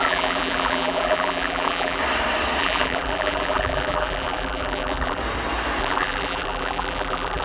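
Diesel-electric locomotives running in a locomotive servicing yard: a steady low rumble with a faint hum that fades out about five seconds in.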